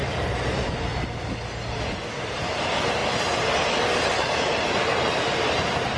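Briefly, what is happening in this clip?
Double-stack intermodal freight cars rolling past close by: a steady rumble of steel wheels on the rails with rhythmic clatter.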